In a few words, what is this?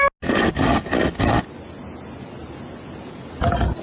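cat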